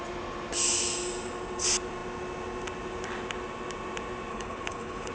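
Steady electrical hum of an Everlast 251si inverter welder running a TIG arc, with a short hiss about half a second in and a click soon after.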